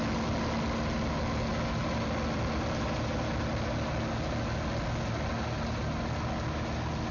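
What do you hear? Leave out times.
Bizon Super Z056 combine's SW-400 six-cylinder diesel engine running steadily under load as the combine harvests corn.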